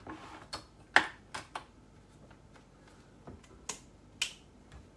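A series of sharp plastic clicks and knocks from handling a countertop grinding appliance, most of them in the first couple of seconds and two more later. No motor is heard running, and the appliance then appears not to work.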